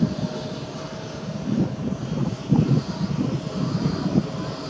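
Steady motor hum with a thin, constant whine, broken by irregular low rumbling surges through the first four seconds or so.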